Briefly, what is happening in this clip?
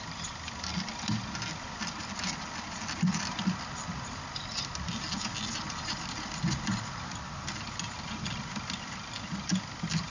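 Small clicks, taps and rustling of hands and tools working a deer-hair fly in a fly-tying vise.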